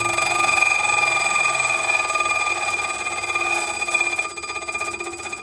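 Brass key being ground against the wheel of an 8-inch bench grinder, taking the key's bottom shoulder down: a steady, high-pitched metallic ringing over a hiss that stops shortly before the end.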